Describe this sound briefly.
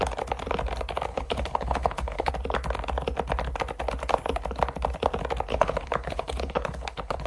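Fast typing on an FL-Esports OG retro mechanical keyboard.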